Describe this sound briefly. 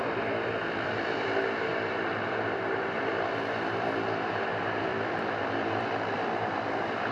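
ATR 42 turboprop taxiing, its twin propeller engines running with a steady drone made of many layered tones.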